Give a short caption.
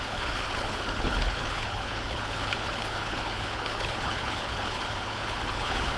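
Rain pattering on a moving car, mixed with the hiss of tyres on a wet road and a steady low hum, heard from inside the car. A few faint knocks sound now and then.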